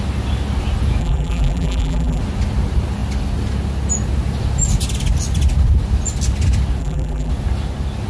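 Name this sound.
hummingbird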